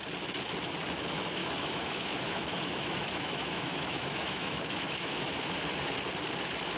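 Steady rain falling on the roof of a minivan camper, heard from inside the van.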